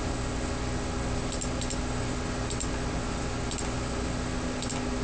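Computer mouse button clicked about five times, each a quick double click of press and release, over a steady low electrical hum and hiss.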